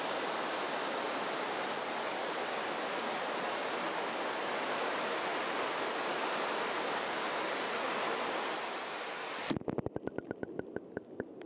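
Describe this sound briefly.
Shallow river rushing over a gravel bed, a steady loud flow of water.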